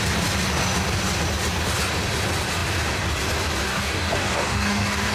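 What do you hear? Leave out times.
CSX freight train rolling past: a steady, loud rumble of steel wheels on the rails.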